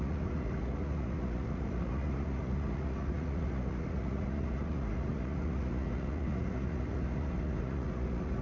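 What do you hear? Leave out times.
Can-Am Maverick X3 side-by-side running steadily at an even speed along a dirt trail, its turbocharged three-cylinder engine holding one pitch over a constant rumble of tyres and chassis.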